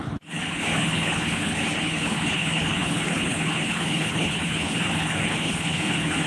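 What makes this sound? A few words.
engine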